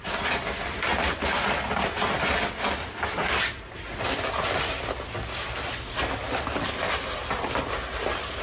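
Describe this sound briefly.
Aluminium-alloy frame of a folding camp table being folded by hand.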